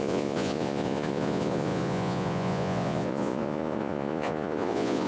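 Turbocharged 5.0 V8 engine of a Ford F-150 pickup idling steadily just after start-up.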